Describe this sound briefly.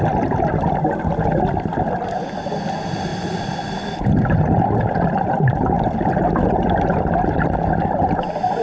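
Underwater sound of a diver's camera.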